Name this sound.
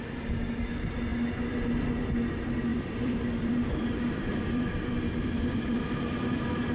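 train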